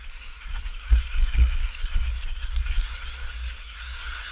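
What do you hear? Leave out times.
Mountain bike riding fast down a gravel forest trail: wind rumbling over the action-camera microphone, with the hiss and rattle of tyres on gravel. Several jolts from bumps in the trail.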